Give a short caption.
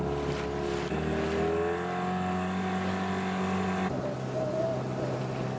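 Outboard engine of a RIB running under way across the bay, its pitch stepping up and down several times as the throttle changes.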